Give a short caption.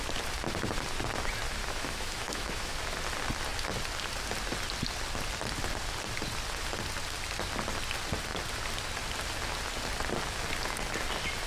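Steady rain with many close, irregular drops and drips striking hard surfaces.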